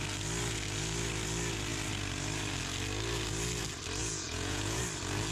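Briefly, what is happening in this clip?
Stihl KM 131 R KombiMotor's small 4-MIX engine running under load while cutting brush, its pitch wavering up and down over and over as the throttle is worked.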